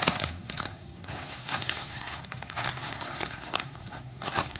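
Clear plastic bag crinkling and rustling as hands open it and handle the wiring harness and manual packed inside, with many small irregular crackles.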